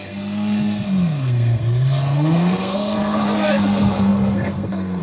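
Car engine held at high revs on loose gravel, dropping about a second in, climbing back up and then slowly easing off near the end. A hiss of tyre noise and spraying gravel runs under it in the middle.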